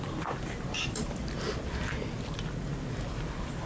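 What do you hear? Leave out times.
Spoon and fork clinking and scraping on a plate.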